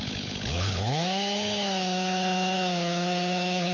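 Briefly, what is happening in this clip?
STIHL MS500i fuel-injected two-stroke chainsaw cutting into a large tree trunk at full throttle, its pitch dipping briefly again and again as the chain bites under load.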